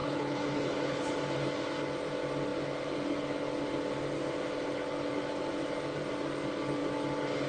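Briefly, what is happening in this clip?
A few light clicks.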